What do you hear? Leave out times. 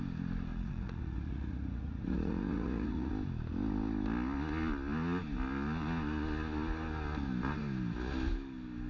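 Motocross bike engine heard close up from on the bike, revving up and dropping back again and again as it rides the track.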